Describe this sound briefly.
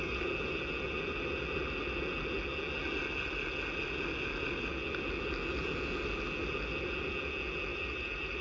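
Wind rushing over the microphone and tyre and road noise from a road bicycle riding along a paved road, steady throughout.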